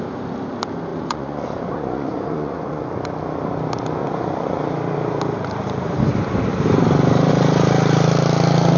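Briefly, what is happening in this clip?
Car engines passing on the road.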